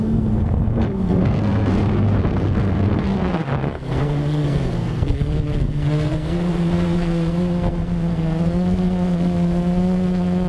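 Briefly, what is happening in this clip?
Blade 350 QX quadcopter's motors and propellers buzzing with a steady hum, heard up close from the GoPro mounted on it. The pitch dips and climbs back several times as the motors change speed while it manoeuvres.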